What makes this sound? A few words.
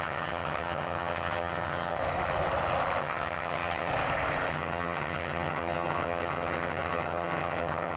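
helicopter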